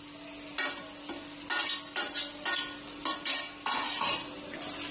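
Onions, garlic and ginger sizzling in oil in an aluminium kadhai as chopped green chillies are tipped in from a bowl, with about eight sharp clinks and knocks of utensils against the pan and bowl.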